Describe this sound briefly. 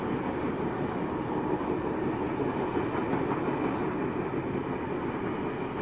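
NSW 36 class steam locomotive 3642 hauling a passenger train along the line, a steady continuous running noise of the locomotive and carriages on the rails.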